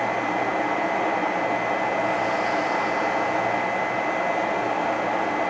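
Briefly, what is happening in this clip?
Taiwan Railway E200-series electric locomotive standing with its cooling blowers running, a steady whirring drone with a faint high whine.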